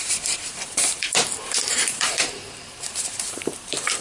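Fingers picking and scratching at the peel-off foil seal on top of a Pringles can, making a run of sharp clicks and small scratchy tearing sounds that thin out after the middle.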